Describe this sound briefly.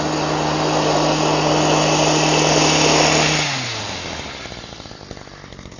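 STIHL MM-55 Yard Boss's two-stroke engine driving its power broom.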